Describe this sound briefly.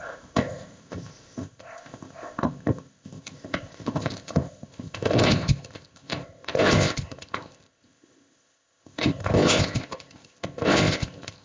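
Maytag Model 72 single-cylinder two-stroke engine being kick-started over and over: a string of short, loud turning-over sounds that never settles into running.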